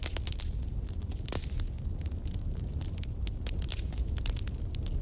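Wood fire burning in a fireplace, crackling with irregular sharp pops over a low steady rumble, with one louder pop a little under one and a half seconds in.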